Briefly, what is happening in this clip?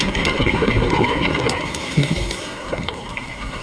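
Scuba breathing underwater.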